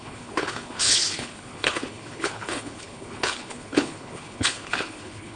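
Mouth sounds of a person eating by hand: a hissy slurp of rice noodles about half a second in, then a run of wet chewing and lip-smacking clicks about twice a second.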